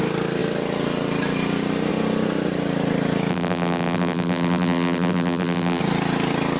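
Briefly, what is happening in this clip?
Riding lawn mower's engine running without a break, its pitch rising and falling slightly as it works under load through mud.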